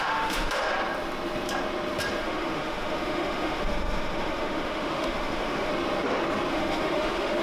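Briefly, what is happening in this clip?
Irregular metal clanks and knocks from the fittings of a column still being handled and fitted together as the gin basket and its vessel go on top, a few in quick clusters, over a steady hum.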